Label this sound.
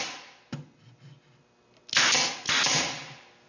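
nail gun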